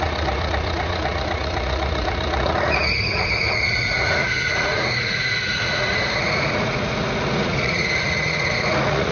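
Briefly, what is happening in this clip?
Mercedes-Benz SK 3538's V8 diesel engine idling steadily.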